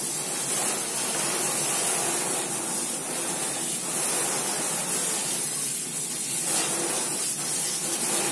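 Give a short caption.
Garden hose spray nozzle hissing steadily, its jet of water spattering on a road bicycle's frame and wheels.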